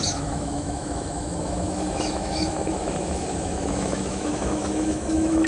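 Radio-controlled rock crawler's electric motor and gear drivetrain whining steadily at low speed under load as it climbs a rock slab, the whine rising slightly in pitch near the end.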